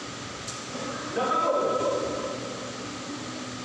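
A man's voice through a microphone in a slow, drawn-out delivery, louder from about one and a half seconds in, over a steady background hum.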